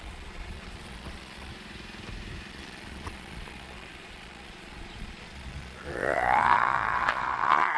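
Low rumble of wind on the microphone, then about six seconds in a small child's loud, high-pitched squealing voice, held for a couple of seconds and wavering in pitch.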